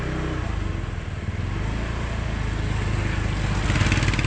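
Small motorbike engine running as it rides slowly along a lane. Its pitch rises and falls in the first second or so as the throttle changes, and a hiss swells about four seconds in.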